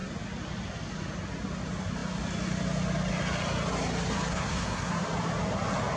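Background motor-vehicle noise: a steady low hum under a rushing noise that grows louder about two and a half seconds in.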